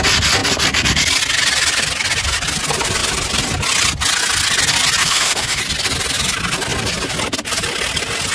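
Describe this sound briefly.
Sandpaper rubbed by hand along the edges of an OSB and pine-board shelf to take off burrs left around the screws, in quick back-and-forth strokes.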